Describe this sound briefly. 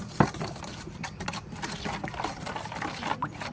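Wooden spoon stirring and beating raw eggs with sugar and seasoning in a stainless steel mixing bowl.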